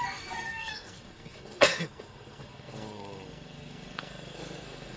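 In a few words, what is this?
rooster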